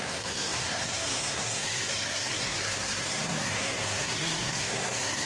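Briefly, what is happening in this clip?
Modified pulling tractor's engines running hard and steady as it drags the weight-transfer sled down the track.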